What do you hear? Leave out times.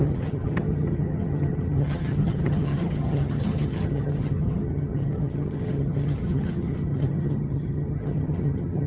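Intercity train running noise heard from inside a carriage as it slows into a station.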